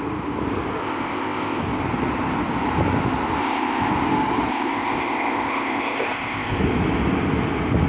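Wind buffeting the microphone, in gusts near the start and near the end, over the steady running of a DB class 143 electric locomotive hauling a double-deck regional train along the platform tracks, with a faint whine from the locomotive in the middle.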